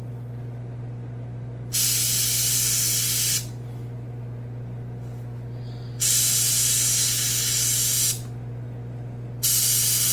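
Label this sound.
airbrush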